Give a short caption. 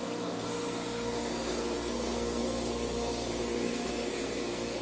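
Hammer mill running steadily while grinding maize kernels fed from its hopper: a continuous machine hum over a grinding noise.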